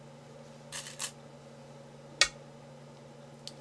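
A Go stone is set down on the wooden board with one sharp click about two and a half seconds in, the move Black plays to enclose the corner. A brief rattle of stones being taken from the bowl comes about a second in, over a low steady hum.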